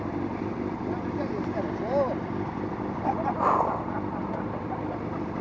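Motorcycle engine idling steadily at standstill, with a brief louder noise about three and a half seconds in.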